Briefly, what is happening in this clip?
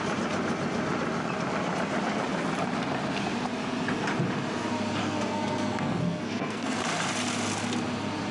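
Tracked hydraulic excavators digging out spoil, their diesel engines running steadily under frequent clanks and cracks of buckets, tracks and rubble.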